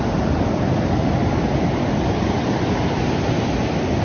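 Ocean surf breaking and washing up the beach: a steady, even rush of waves, heaviest in the low range.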